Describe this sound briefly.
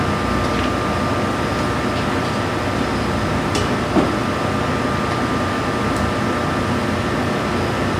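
Steady ventilation hum with a thin high whine, like a fan or air-conditioning unit running. Over it, a few light clicks and knocks as the aircraft wheel and its mask pieces are handled.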